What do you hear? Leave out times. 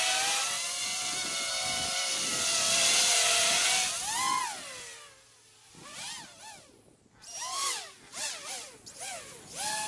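Griffin 250 FPV racing quadcopter's four brushless motors and propellers whining in flight, the pitch rising and falling with the throttle.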